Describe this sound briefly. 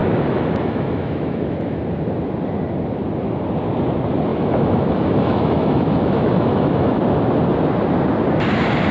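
Sea surf breaking and washing up a sandy beach, with wind buffeting the microphone.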